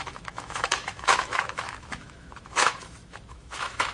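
Clear plastic blister pack clicking and crinkling as a small flair badge is pushed out of it by hand: a run of small sharp clicks, with louder crackles about one and a half seconds in, near three seconds and near the end.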